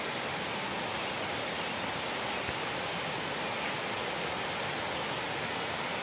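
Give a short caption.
Rocky mountain river rushing over stones: a steady, even rush of water with no change.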